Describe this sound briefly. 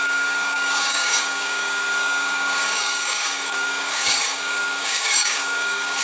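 Table saw running with a steady whine, its blade set about 10 mm high to cut a shallow recess across a wooden piece on a crosscut sled.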